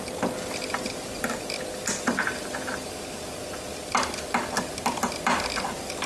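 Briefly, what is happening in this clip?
Small machine screws being fitted and tightened with a hex screwdriver into a metal plate: scattered light metallic clicks and ticks, with short rattling runs as the tool turns, over a faint steady hum.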